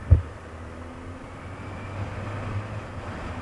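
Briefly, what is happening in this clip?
Riding on a 1999 Kawasaki ZX-9R: its inline-four engine running under the noise of wind on the camera microphone, which slowly grows louder.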